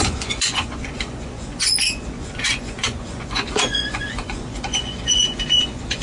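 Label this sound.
wrench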